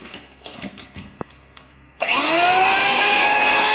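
Electric hand mixer switched on about two seconds in: its motor whine rises quickly as it spins up, then runs steadily, beaters turning through batter in a stainless steel bowl. A few light knocks come before it starts.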